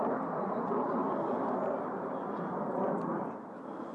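Jet noise from a formation of Aermacchi MB-339 trainers and their Rolls-Royce Viper turbojets flying overhead: a steady rushing rumble that drops a little about three and a half seconds in.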